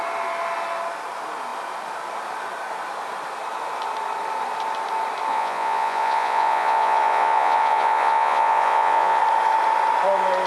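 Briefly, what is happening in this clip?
Model train running on the layout track: a steady whirring of motor and wheels on rail with a constant high whine.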